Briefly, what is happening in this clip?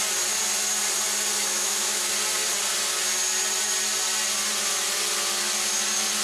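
Small DJI quadcopter drone hovering close by: its propellers buzz with a steady, high whine.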